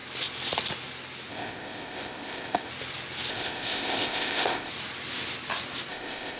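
A few light clicks and taps scattered over faint room hiss, the sharpest about four and a half seconds in.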